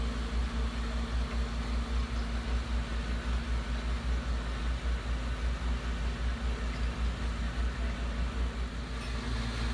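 Heavy fire-truck engines running steadily at the scene, a deep pulsing rumble with a constant hum on top; a second, deeper engine note joins about nine and a half seconds in.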